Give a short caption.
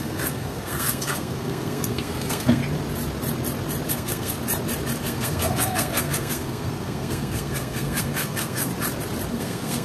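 Double-edge safety razor with a Ladas blade scraping through lathered stubble: a faint crackling rasp in runs of quick strokes with pauses between.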